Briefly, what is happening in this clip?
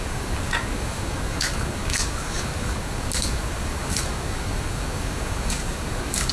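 Mouth sounds of eating: about a dozen irregular, sharp wet clicks and smacks from chewing, over a steady low hum.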